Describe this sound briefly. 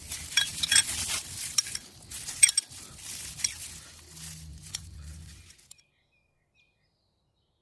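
Sticky rice patties handled with a plastic-gloved hand and dipped into egg mixture in a small glass bowl: irregular light clinks and knocks with a soft rustle of the glove.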